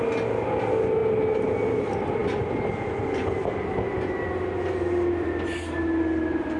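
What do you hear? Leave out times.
Seibu 2000 series electric train heard from inside the car: steady running noise and motor whine with a few clacks from the rails.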